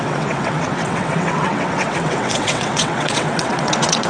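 A dog panting faintly, then from about halfway through a quick run of small clicks and scratches as its paws and claws scrabble over dry wood chips and onto the bark of a tree trunk.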